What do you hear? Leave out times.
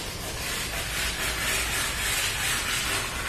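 Blue chalk scratching back and forth across a chalkboard in short, repeated strokes, a dry hiss as a background area is shaded in.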